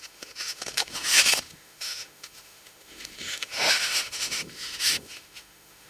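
Boots crunching in snow in a few irregular bursts, the loudest about a second in and again around three and a half seconds in.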